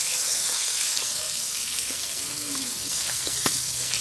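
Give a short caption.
Pointed gourd pieces frying in hot oil in a kadai, a steady sizzle, with a few sharp clinks of a steel slotted spoon against the pan and plate as the fried pieces are lifted out.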